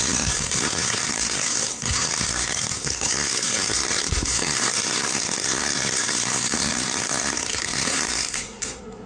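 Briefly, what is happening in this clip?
Wire-feed (MIG) welding arc crackling steadily as a bead is run on galvanized steel strut channel.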